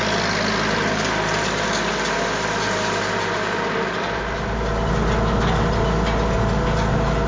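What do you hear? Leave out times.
A TYM 2515 24-horsepower compact tractor's diesel engine running steadily while it pulls a hay rake.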